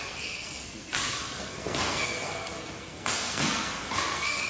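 Badminton rally: rackets strike the shuttlecock with sharp smacks about two seconds apart, between short squeaks of court shoes.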